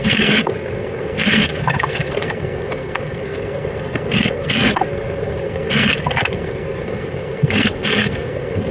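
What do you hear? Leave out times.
Juki industrial sewing machine.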